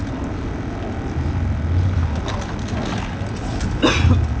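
Steady low rumble of wind on the microphone, with a brief voice about four seconds in.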